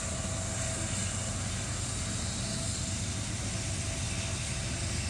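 Loaded coal hopper cars of a freight train rolling past close by: a loud, steady rumble of steel wheels on the rails.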